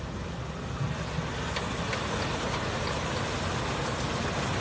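Nissan Patrol 4x4's engine running under load as it pushes through deep mud, growing a little louder toward the end.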